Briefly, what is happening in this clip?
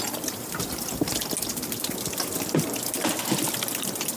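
Candle ice melting.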